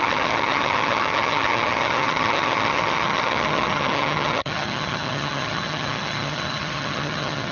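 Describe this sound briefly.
An engine running steadily at a fire scene, a continuous mechanical drone whose character changes abruptly at several edit cuts.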